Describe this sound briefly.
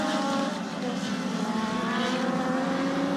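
Several Legends race cars lapping a short oval, their motorcycle engines rising and falling in pitch as they accelerate and lift through the turns.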